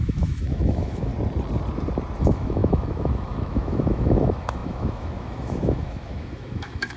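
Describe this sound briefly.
Wind buffeting the phone's microphone, a loud fluttering rumble.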